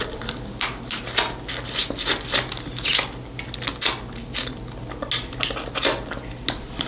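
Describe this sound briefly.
Snow crab leg shells cracking and snapping as they are broken open.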